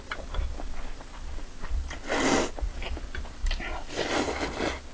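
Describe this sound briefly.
Glass noodles (dangmyeon) being slurped from chopsticks, three long slurps with chewing and small wet clicks in between.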